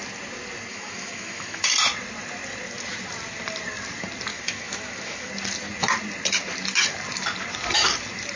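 A metal spatula stirring a simmering chicken stew in a pan, scraping and clinking against the pan over a steady low sizzle. The loudest scrape comes about one and a half seconds in, with a run of shorter clinks near the end.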